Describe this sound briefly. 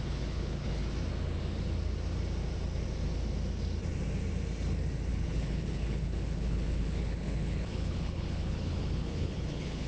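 Fishing boat's engine running steadily under way, a deep, even rumble, with water rushing along the hull and wind.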